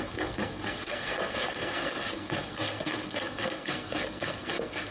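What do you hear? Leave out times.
Silicone-coated whisk stirring sugar and oil in a plastic mixing bowl.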